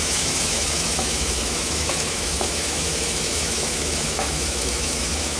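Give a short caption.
Chopped onions and tomatoes frying in oil in a non-stick kadai: a steady sizzle while they are stirred with a wooden spatula, with a few light taps of the spatula against the pan.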